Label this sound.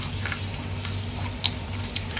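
rabbit chewing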